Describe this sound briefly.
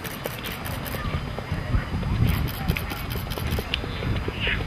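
An Icelandic horse's hooves beating on a gravel riding track in quick, even runs of clip-clop as the stallion is ridden past at speed.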